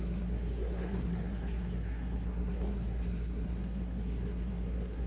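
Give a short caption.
Steady low hum of a window-type air conditioner running, even throughout, with a few faint soft sounds from hands working on the leg.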